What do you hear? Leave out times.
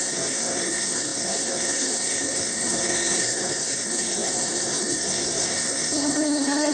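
Machine milking under way: the milking machine gives a steady hiss while its cluster draws milk from a cow's udder. Indistinct voices talk underneath throughout.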